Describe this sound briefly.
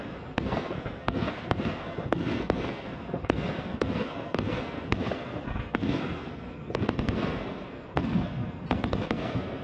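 Backyard consumer aerial fireworks going off in rapid succession: a dense run of bangs and crackling.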